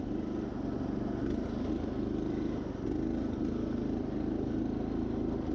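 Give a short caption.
Predator 212 single-cylinder engine on a Craftsman GT5000 riding mower running steadily under load as the mower is driven, its pitch wavering slightly with the throttle and terrain.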